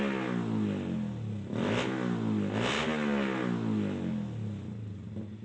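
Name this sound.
motorcycle exhaust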